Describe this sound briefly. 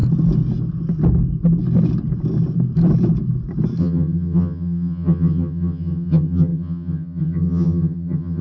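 Water rushing and slapping against the hull of a sailing trimaran under way, with many short sharp slaps over a steady low rush.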